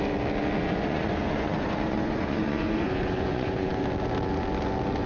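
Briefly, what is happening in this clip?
Twin-cylinder race motorcycle engine at full throttle.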